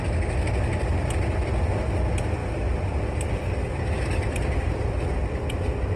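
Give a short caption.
Diesel switcher locomotive No. 1835 running and moving slowly through the yard: a steady low engine rumble with faint regular clicks.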